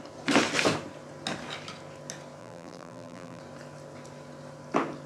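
Chopsticks clicking and tapping against a plate as pieces of fried pork are picked up: a few scattered clicks, the loudest about half a second in and another about four and a half seconds in, over a faint steady hum.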